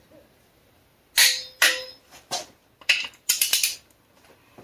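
Click-type torque wrench clicking on cylinder head bolts being tightened to 60 ft-lb. A few sharp separate clicks are followed by a quick run of five or so clicks about three seconds in.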